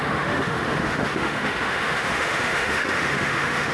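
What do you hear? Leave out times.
Motorcycle under way: steady engine and road noise, with wind buffeting the microphone.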